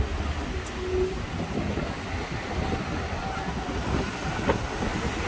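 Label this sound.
street traffic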